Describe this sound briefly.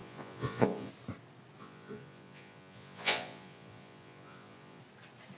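Scattered clicks, taps and knocks of objects being handled at a desk near a microphone.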